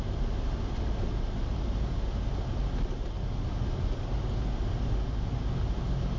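Steady low rumble of road and engine noise inside the cabin of a 2002 Saturn SC2 while it is being driven.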